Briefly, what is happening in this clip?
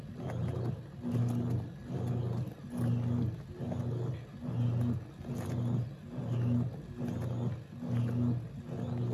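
Wanke Sally 5 kg semi-automatic washing machine agitating a full tub of sudsy water.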